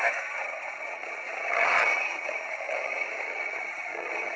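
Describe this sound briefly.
Enduro motorcycle engines revving up and dropping back several times.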